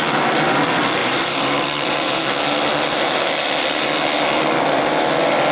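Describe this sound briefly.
Several racing kart engines running hard together, their overlapping notes rising and falling as the pack accelerates and lifts through the turns.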